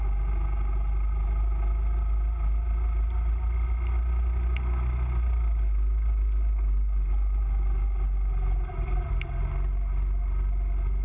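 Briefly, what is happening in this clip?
Honda 250cc quad's single-cylinder engine running as it is ridden, the pitch rising and falling with the throttle, under heavy wind rumble on the microphone.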